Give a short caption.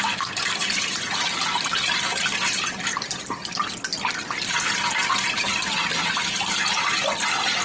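Water trickling and splashing: a steady babble of many small splashes and droplets.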